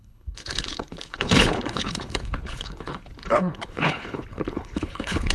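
A sudden, loud commotion starts about half a second in, full of knocks and clatter, as a big catfish takes the bait and is fought from a float tube. It is water splashing together with rod and gear handling noise.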